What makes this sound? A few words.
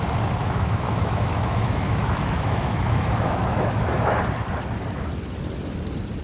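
aircraft engine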